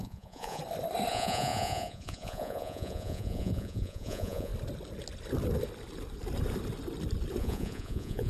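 Water splashing and sloshing around a kayak, with a brief hissy splash a little over half a second in, over a steady low rumble.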